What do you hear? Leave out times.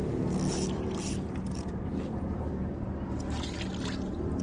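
Hooked trout splashing at the surface in short bursts as it is reeled in, over a steady low motor hum.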